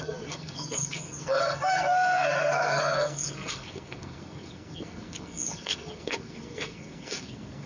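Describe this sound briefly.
Close-up eating sounds of noodles, octopus and lettuce being chewed and slurped, with wet mouth clicks and smacks, while short high chirps sound now and then in the background.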